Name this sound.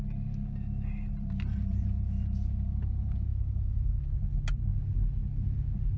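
car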